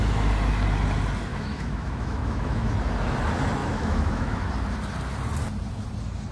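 Motor vehicle traffic: a steady low rumble of engine and road noise that drops away about five and a half seconds in.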